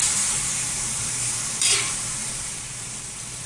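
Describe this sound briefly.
Chicken pieces sizzling in a hot aluminium wok, the sizzle slowly dying down.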